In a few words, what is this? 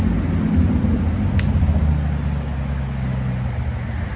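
vehicle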